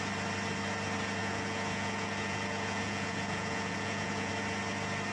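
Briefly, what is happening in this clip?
Metal lathe running steadily with a constant motor and gearing hum, turning a small workpiece down on a light finishing cut to its final diameter.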